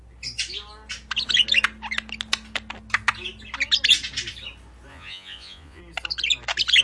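White budgerigar chattering: a run of quick warbling chirps, clicks and squawks in short bursts, with a lull past the middle and a dense flurry near the end.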